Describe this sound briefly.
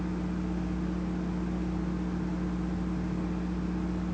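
Steady low mechanical hum with a constant tone, unchanging throughout and without knocks or thuds.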